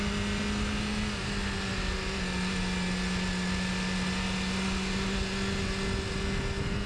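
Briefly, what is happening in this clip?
BMW S1000RR's inline-four engine running on track under the rider, with wind rushing over the microphone.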